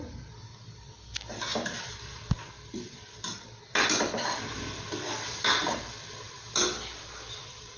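A metal ladle knocking and scraping against an aluminium pressure-cooker pot while stirring. A few light clicks come first, then three loud ringing clanks, about three and a half, five and a half and six and a half seconds in.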